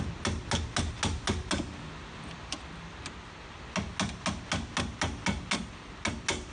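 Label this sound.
ratchet wrench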